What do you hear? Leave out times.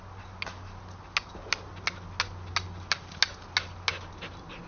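Small dry sticks snapped by hand.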